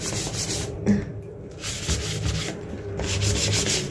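Sticky lint roller rolled over a T-shirt in about three strokes with short breaks between, picking cat hair off the fabric.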